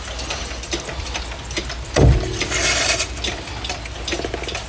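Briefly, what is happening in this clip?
Hamilton Headmaster pendulum wall clock ticking faintly.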